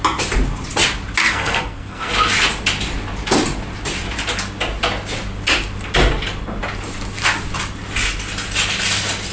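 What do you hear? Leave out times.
Scattered light clicks and taps of metal cake-decorating tools being handled (scissors and a flower nail) over a steady low hum.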